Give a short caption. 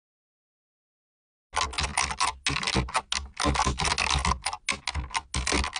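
Computer keyboard typing.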